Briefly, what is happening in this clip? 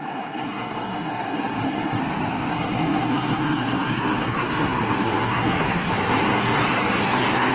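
Diesel engine of a Daewoo truck carrying a SANY concrete boom pump, running loudly as the truck drives up and past.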